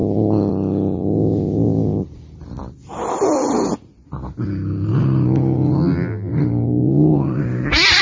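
Domestic cat growling low and long, its pitch wavering, with a short hiss and yowl about two and a half seconds in and a loud hissing yowl near the end, the loudest moment; an angry cat's warning.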